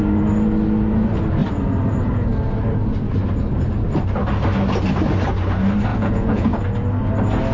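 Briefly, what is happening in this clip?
Onboard a BMW E46 rally car at speed on gravel.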